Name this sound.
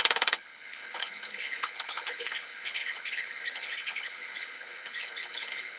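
welder, hacksaw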